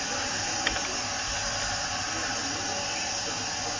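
Steady faint hiss of room tone, with one faint click about a second in.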